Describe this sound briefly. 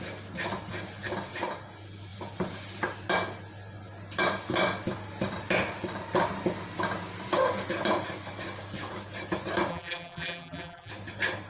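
Wooden spatula stirring, scraping and knocking irregularly against an aluminium kadhai full of a cooking coconut barfi mixture.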